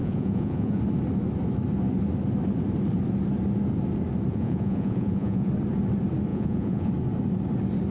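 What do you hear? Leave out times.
Jet airliner's engines heard from inside the passenger cabin during the takeoff roll: a loud, steady rumble.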